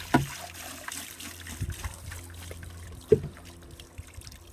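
Water poured over leaf litter on a screen sieve, trickling through as it washes out sand and silt, heaviest in the first second or so. Two sharp knocks about three seconds apart are the loudest sounds.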